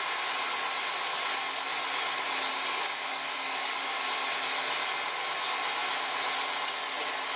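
Mobile crane's diesel engine running steadily under load.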